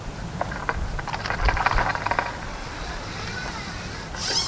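Light clicks and rustling of fishing tackle being handled, with a couple of short higher scrapes and one sharp click near the end, over a steady low rumble.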